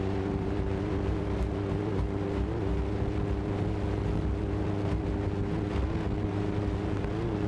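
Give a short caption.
Air-cooled VW flat-four engine of a Class 11 Baja Bug race car, heard from inside the car. It idles steadily.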